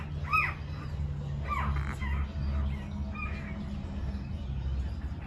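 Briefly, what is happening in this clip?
Five-day-old puppy squealing in short, high, up-and-down squeaks, several times, over a low steady hum.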